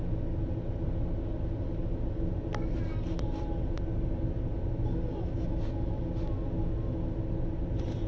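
Scania N280UD bus's diesel engine idling steadily at a standstill, heard from inside the lower deck, with a few short sharp clicks about two and a half, five and a half and seven and a half seconds in.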